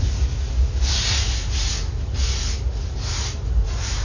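A run of about six short, scratchy brushing strokes on a surface, a little under two a second, starting about a second in.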